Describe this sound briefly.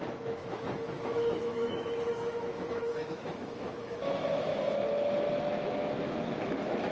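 Running noise inside a moving commuter train car: wheels on the rails and a steady rumble.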